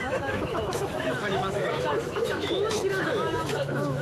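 Several people chatting at once, with two sharp clicks, about a second and about three seconds in.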